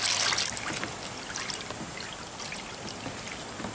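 Water sloshing and splashing in a plastic tub of degreaser solution as a greasy smoker drip pan is pushed under and worked about by a gloved hand. The splashing is loudest in the first second, then settles into quieter trickles and drips.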